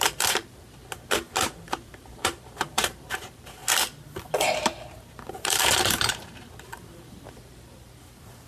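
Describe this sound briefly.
Irregular sharp plastic clicks and clacks of Hot Wheels Track Builder pieces and a die-cast toy car being handled and fitted together.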